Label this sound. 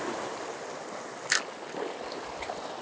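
sea waves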